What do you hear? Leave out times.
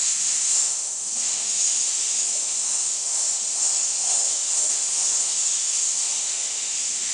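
A sharp knock.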